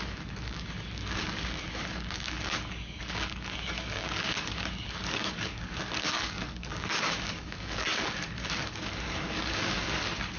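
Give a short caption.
Clear plastic garment bag crinkling and rustling as it is handled and the pants are pulled out.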